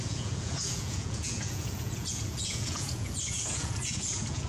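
Steady low rumble of outdoor background noise, with a scatter of short, high, hissy sounds.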